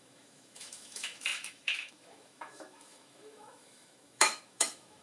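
An egg being cracked: two sharp taps of the shell on a hard edge about half a second apart near the end, after a few lighter clinks of eggs and glassware.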